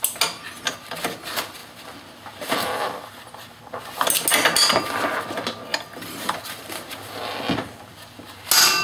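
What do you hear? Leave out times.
Wrench clinking against a pulley-puller tool as its nut is turned in short strokes, drawing the press-fit power steering pump pulley off a Ford Shelby GT500's pump shaft.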